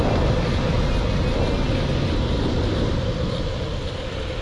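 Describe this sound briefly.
Wind buffeting the microphone and tyres humming on asphalt as a mountain bike coasts fast downhill, a dense steady rush.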